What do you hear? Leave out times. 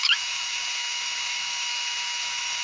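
Copper fitting being twisted on the wire fitting brush of a plumber's brush, cleaning the inside for soldering.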